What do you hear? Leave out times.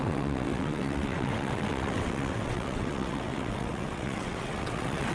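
Open-sea surf breaking on rocks.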